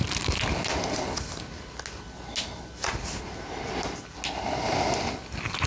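Handling noise as a wristwatch on a leather strap is put on the wrist: scattered light clicks and soft rustling.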